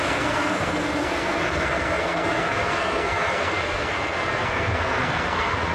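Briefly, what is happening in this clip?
Twin-turbine military helicopter flying overhead.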